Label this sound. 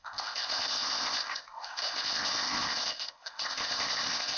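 sewing machine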